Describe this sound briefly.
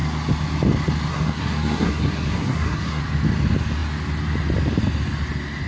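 Outdoor street noise: a steady low engine drone, with irregular rumbles from wind on the microphone.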